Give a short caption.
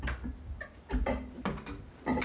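Steel inner cylinder of a Sandvik RH460 DTH hammer being drawn out of the piston case by hand, giving a series of light metallic clinks and knocks.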